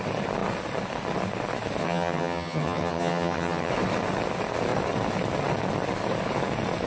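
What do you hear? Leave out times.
Heavy rain falling steadily on a tarp shelter and the surrounding grass, an even hiss with no breaks.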